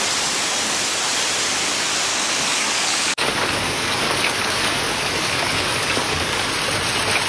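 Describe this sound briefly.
Steady hiss of heavy rain and hail pouring down.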